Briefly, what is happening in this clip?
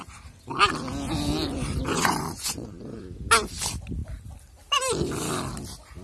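Puppies play-fighting, growling in long rough stretches broken by a few short, sharp sounds.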